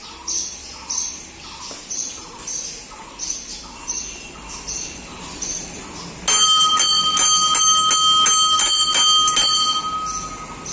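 A short call repeats about every three-quarters of a second. About six seconds in, a hanging brass temple bell is rung hard by its clapper, about three strikes a second for some three seconds, and its ringing then fades out.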